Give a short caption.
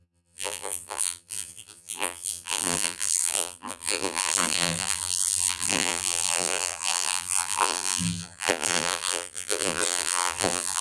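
A power bank's cardboard box and wrapping being opened by hand: scattered clicks and rustles.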